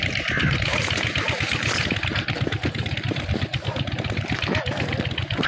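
A small engine running steadily, with a fast, even pulse.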